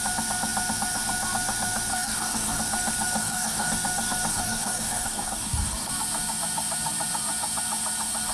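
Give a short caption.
Ortur Laser Master 3 laser engraver at work: its stepper motors buzz rhythmically as the laser head sweeps over the board, over a steady hum.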